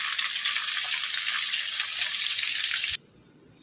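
Chicken pakora deep-frying in hot oil: steady sizzling with fine crackling, which cuts off suddenly about three seconds in.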